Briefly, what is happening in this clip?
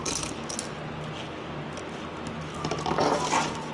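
Hands working evergreen sprigs and dried florals into a moss wreath base: soft rustling of greenery and moss, with a few sharp taps and clicks.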